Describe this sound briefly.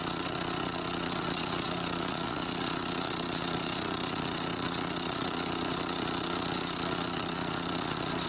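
Small air-cooled petrol engine of a two-wheel walking tractor running steadily at an even speed.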